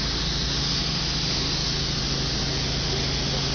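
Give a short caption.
Helicopter in flight heard from inside the cabin: a loud, steady engine and rotor noise with a constant low hum.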